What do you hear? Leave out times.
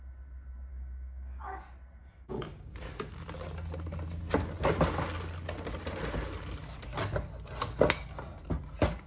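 Wooden bird feeder being handled and tipped over a trash can, making a busy run of clicks, knocks and rustling as its old contents are emptied into the bin.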